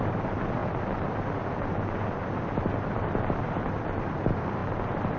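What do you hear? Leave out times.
Steady hiss of an old film soundtrack.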